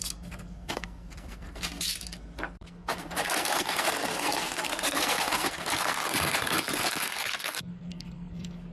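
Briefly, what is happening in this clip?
Hot Wheels blister packaging being handled and opened.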